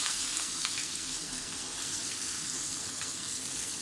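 Freshly added sliced onions sizzling in hot refined oil in a non-stick kadai over a low gas flame: a steady, high hiss that eases slightly after the onions go in.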